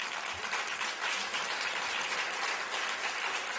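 Audience applauding: many people clapping together, a steady, dense clatter of hands.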